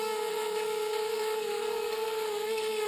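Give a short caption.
A ZMR250 FPV miniquad's four brushless motors and propellers whining steadily in flight.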